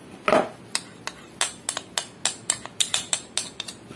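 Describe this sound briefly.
Sharp clinks of a small ceramic bowl being tapped to knock the last of the tapioca flour into a mixing bowl.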